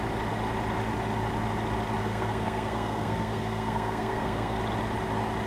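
A steady low hum with a faint hiss, unchanging in pitch and level.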